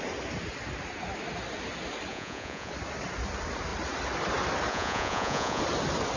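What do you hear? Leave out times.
Small ocean waves breaking and washing up a sandy beach.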